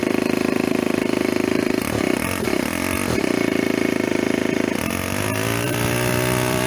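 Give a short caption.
Black Max 30cc four-stroke string trimmer engine running freshly started on the run setting, its throttle opened and let go several times.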